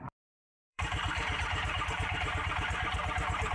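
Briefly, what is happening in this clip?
Boat engine running steadily with a fast, even low pulse, under a hiss of wind and water as the boat moves through rough sea.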